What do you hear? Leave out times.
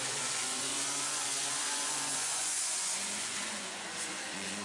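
Bilcross race cars' engines revving hard. Their pitch climbs and drops back in steps as they shift through the gears, over a steady hiss.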